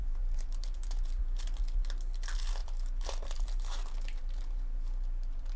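Plastic-foil trading card pack wrapper being torn open along its crimped top and crinkled in the hands, a dense crackle for about four seconds that thins out near the end.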